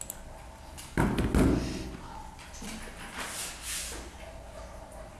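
Two heavy thumps in quick succession about a second in, then a brief, fainter hiss a couple of seconds later.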